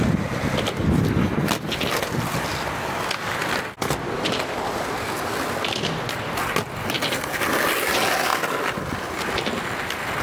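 Skateboard wheels rolling over a rough asphalt court, broken several times by sharp clacks of the board striking the ground.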